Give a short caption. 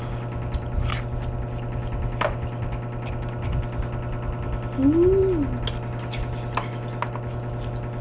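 Close-up mouth sounds of a person eating by hand: chewing and small smacking clicks, over a steady low hum.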